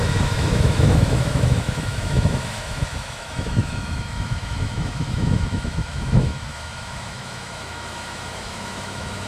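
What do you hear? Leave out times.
A 1969 Toyota Land Cruiser's engine running as the truck drives through deep snow.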